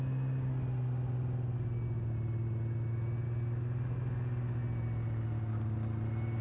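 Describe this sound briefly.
Yamaha Venture snowmobile engine running steadily, its pitch rising and falling slightly.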